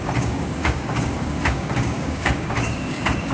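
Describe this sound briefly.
Arvor GGL 128 automatic welding machine running: a steady mechanical drone with a rapid, even clacking from its chain conveyor.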